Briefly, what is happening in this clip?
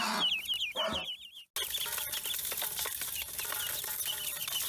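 A crowd of ducklings peeping, many short, high, falling calls overlapping.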